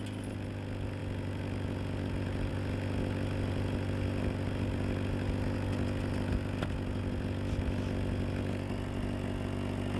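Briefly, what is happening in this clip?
Honda Civic four-cylinder engine heard through a Sapporo steel beer can fitted over the exhaust tip as a makeshift silencer.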